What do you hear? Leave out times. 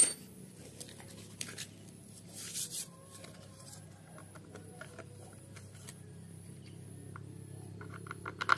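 Small clicks and scrapes of hard plastic and metal parts being handled as the air-filter cover is fitted over a brush cutter's carburettor.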